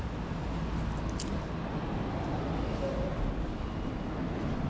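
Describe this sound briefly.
Steady low wind rumble on the microphone of a moving bicycle, mixed with city street traffic noise.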